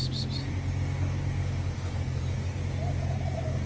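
Steady low hum of an idling motor vehicle engine. A short run of rapid high chirps at the start, and a faint wavering call about three seconds in.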